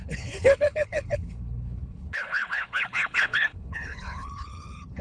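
A rooster crows once: a rough, loud opening followed by a long held note that rises slightly. Under it runs the low rumble of a car.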